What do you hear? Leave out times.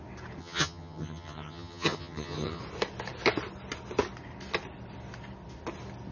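A person chewing a bite of cherry mini pie, with about seven sharp, crisp clicks and smacks of the mouth and crust spread irregularly through the chewing.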